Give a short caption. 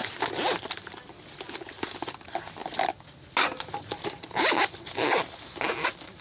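Scattered small clicks, knocks and rustles of handling.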